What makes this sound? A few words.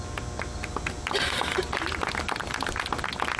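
crowd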